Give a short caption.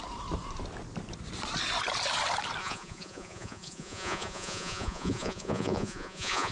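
Hooked bass thrashing at the water's surface beside a kayak and being scooped into a landing net.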